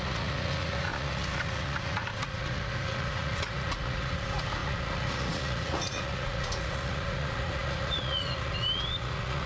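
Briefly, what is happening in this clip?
An engine running steadily, a continuous low drone.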